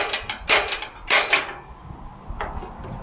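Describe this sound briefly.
Push-button piezo igniter on a Blackstone Adventure Ready propane camp griddle and burner, pressed over and over.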